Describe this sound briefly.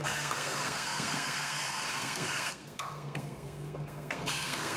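J2L2 fully automatic PET bottle blow molding machine running.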